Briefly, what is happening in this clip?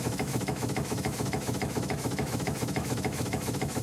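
Steam launch's steam engine running steadily with a fast, even mechanical beat.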